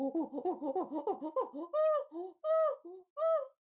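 A woman's imitation of a chimpanzee pant-hoot: low hoots build into quick rising in-and-out pants, then three loud, higher hoots near the end. It is offered as a chimpanzee self-introduction, meaning 'me, Jane'.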